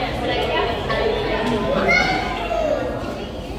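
Background chatter of aquarium visitors, with children's voices among it. One high voice rises briefly about one and a half seconds in. No single voice is close enough to make out words.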